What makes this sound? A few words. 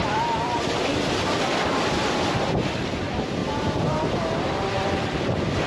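ocean waves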